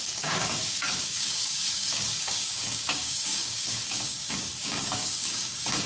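Diced onions sizzling in hot oil in an aluminium frying pan, stirred with a wooden spatula that scrapes and knocks against the pan several times.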